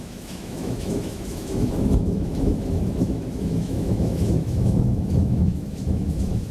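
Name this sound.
thunderstorm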